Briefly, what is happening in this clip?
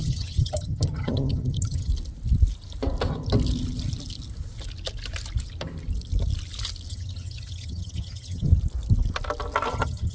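Water running from a tank tap and splashing as glass tea glasses and a plastic tray are rinsed by hand.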